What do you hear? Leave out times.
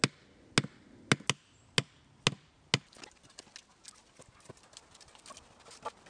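Hand tools working wood: a short burst of rapid scraping strokes.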